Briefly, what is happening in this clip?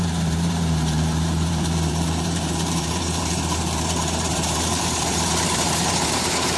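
Kubota DC-93 rice combine harvester working in the paddy: its diesel engine runs at a steady drone under the rushing hiss of the cutting and threshing.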